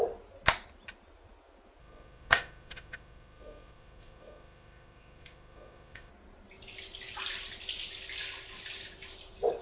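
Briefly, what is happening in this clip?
A kitchen knife slicing a cucumber on a cutting board.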